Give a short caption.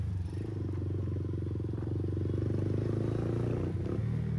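Bajaj Pulsar NS160's single-cylinder engine running through an aftermarket Akrapovic full-system exhaust while riding in traffic. The note is loud and rises and falls several times as the throttle opens and closes.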